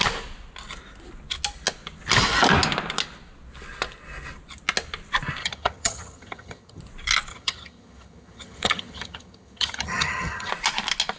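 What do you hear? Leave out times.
Irregular light metallic clicks and taps of hand tools working at a pump-injector in a diesel cylinder head.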